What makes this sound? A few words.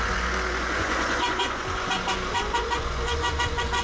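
car horn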